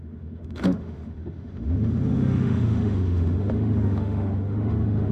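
Mercedes G500's V8 engine revved up and held at high revs, with wheels spinning, as the stuck G-wagon tries to drive free. There is a sharp click about half a second in, and the revs jump about one and a half seconds in.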